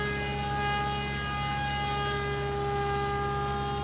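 Steady high-pitched whine of a Scythe RC flying wing's Zoom 370 electric motor and propeller at part throttle as the plane comes in low to land.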